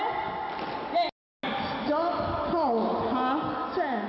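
A woman's voice amplified through a microphone in a large hall, broken by a sudden, complete dropout of about a third of a second a little over a second in.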